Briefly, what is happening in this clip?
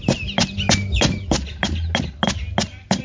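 Stone pestle pounding salt and chopped chili in a stone mortar.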